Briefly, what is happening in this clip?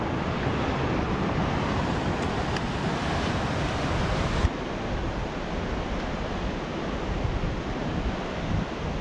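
Loud, steady rush of falling and running water.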